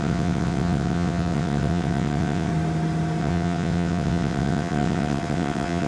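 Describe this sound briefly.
Propeller aircraft's engine and propeller heard from inside the cabin, a loud steady drone with a low hum on top, during the approach to land.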